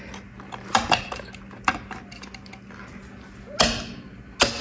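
Aftermarket floating wheel center cap being handled and pressed into an alloy wheel's hub, giving five sharp clicks and knocks. Two come close together about a second in, and the loudest is just before four seconds.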